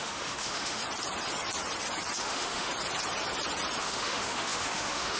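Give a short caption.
Steady rain falling.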